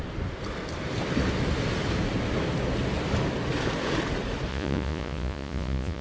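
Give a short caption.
Sea waves surging and breaking against a rocky shore, with wind buffeting the microphone.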